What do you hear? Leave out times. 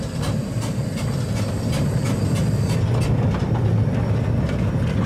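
Small narrow-gauge steam tank locomotive running light, hissing steam from its cylinders as it passes, with a low rumble of the running gear on the rails.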